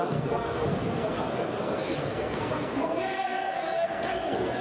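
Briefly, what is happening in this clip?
Futsal ball being kicked and bouncing on a hard sports-hall floor, with short high shoe squeaks and players shouting in stretches, all echoing in the hall.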